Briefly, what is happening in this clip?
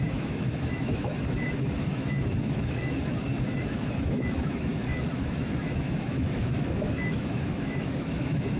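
Steady in-cab road noise of a vehicle driving on a wet highway: engine and tyre hum.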